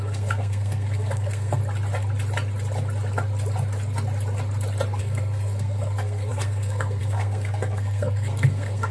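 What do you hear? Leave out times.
1961 Hoover Keymatic 3224 front-loading washing machine washing: wet, sudsy laundry and water sloshing in the turning drum over the machine's steady low hum.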